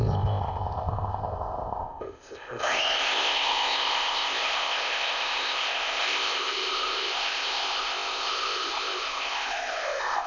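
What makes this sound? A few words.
hand mixer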